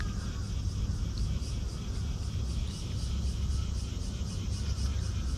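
Insects chirping in an even, fast pulse of about five a second, over a steady low rumble.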